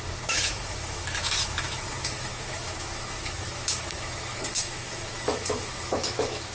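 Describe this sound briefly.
Mustard seeds spluttering in hot oil in a kadai, with urad dal frying alongside.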